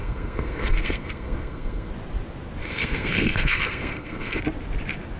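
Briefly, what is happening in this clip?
Footsteps and scuffs of a climber descending a bare granite slope, close to the microphone.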